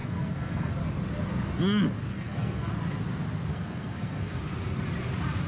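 Steady low rumble of street traffic, with a man's single 'mmm' of enjoyment about one and a half seconds in as he eats a mouthful of the sweet grilled banana.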